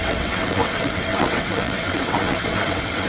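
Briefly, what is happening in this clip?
Siemens Siwamat Perfecta SL washing machine running on its delicates cycle, a steady hiss with a low hum and scattered light clicks.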